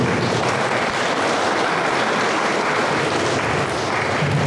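Audience applauding: steady clapping from many hands. A voice comes in over it near the end.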